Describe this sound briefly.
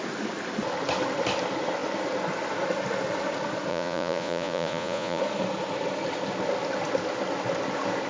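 A shallow river running and babbling over rocks and pebbles.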